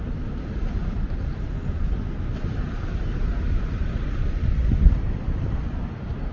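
Wind buffeting a small camera's microphone: a fluctuating low rumble that swells in a gust about five seconds in, with faint open-air city ambience beneath.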